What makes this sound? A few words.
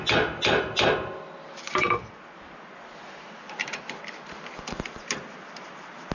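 knocking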